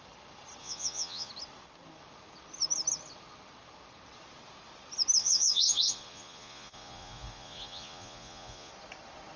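Chestnut-sided warbler singing: three short phrases of rapid, high notes, the third and loudest ending in an emphatic downslurred note. After a cut partway through, only a few faint bird chips are heard.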